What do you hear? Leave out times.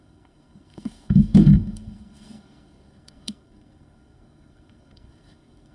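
Hands handling papercraft pieces on a work desk.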